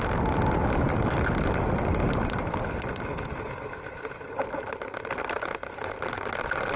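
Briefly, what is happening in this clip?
Wind buffeting the microphone and tyre and road rumble from an electric bike ridden fast along a paved path, with a faint steady whine.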